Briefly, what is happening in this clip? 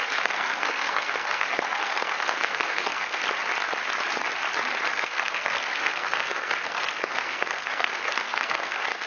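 Theatre audience applauding, dense and steady without a break.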